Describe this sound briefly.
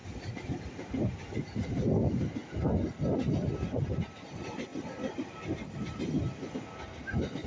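An electric train running past on the line, its wheels clattering over the rail joints in an uneven run of low knocks and rumble.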